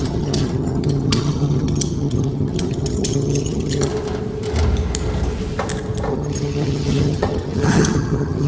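A film soundtrack with a steady low hum under scattered small metallic clinks and rattles, and heavier low thuds about four and a half and seven and a half seconds in.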